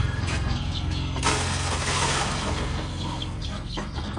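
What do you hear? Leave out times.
Chickens clucking.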